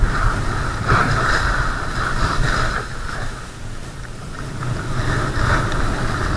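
Skis sliding and carving over groomed snow: a rough hiss that swells twice as the turns bite, over a low wind rumble on the microphone.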